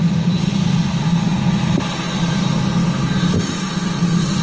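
Boeing 747-8i's GEnx turbofan engines running at taxi power: a steady rumble with a high fan whine and hiss. Two brief sharp knocks cut through, about two seconds in and again about three and a half seconds in.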